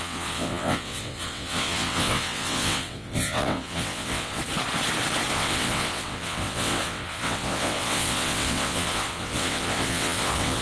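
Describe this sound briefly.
Bubble wrap and a plastic bag rustling and crinkling as they are handled and pulled open.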